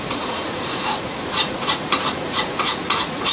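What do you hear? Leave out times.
Screwdriver tip scraping and ticking against a composite pole section as two-part adhesive is spread thinly over a worn patch. The sound comes as quiet, irregular runs of short scrapes and clicks with brief pauses between.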